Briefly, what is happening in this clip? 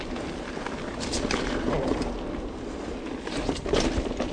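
Mountain bike riding fast along a dirt track: tyres rolling over the ground while the bike rattles and clicks over bumps and stones.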